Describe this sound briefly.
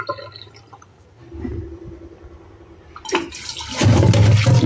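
Water splashing into a stainless steel kitchen sink in bursts, with knocks and short squeaks from a metal cooking pot being handled.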